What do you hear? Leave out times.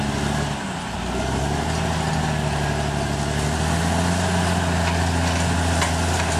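Caterpillar D6R XL bulldozer's diesel engine working hard as the blade pushes soil and boulders, its pitch repeatedly sagging under load and picking up again.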